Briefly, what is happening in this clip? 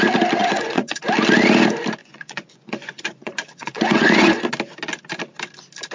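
Electric domestic sewing machine stitching Velcro onto fabric in four short runs with pauses between, the motor's whine rising in pitch as it speeds up in each run.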